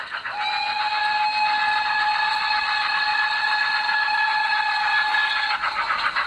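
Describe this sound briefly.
Sound-fitted (DCC) O gauge model steam locomotives: several steam-whistle blasts, two of them long, over steady chuffing and running noise on the track.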